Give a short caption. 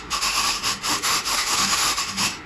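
Small hobby servo motor buzzing and twitching in rapid, jerky bursts as it tilts a cardboard beam back and forth, with a small ball rolling and rubbing on the cardboard; the constant little corrections are a PID controller working to keep the ball balanced. The buzzing stops briefly a few times.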